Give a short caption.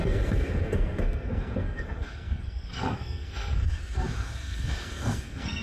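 Passenger train rolling past, its wheels clicking and clacking over the rail joints.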